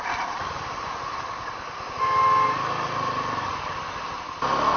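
Road traffic passing on a wet highway: vehicle engines running, a horn sounding briefly a little over two seconds in, and near the end a vehicle passing close, its engine note falling as it goes by.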